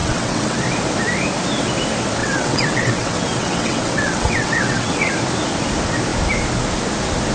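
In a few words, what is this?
waterfall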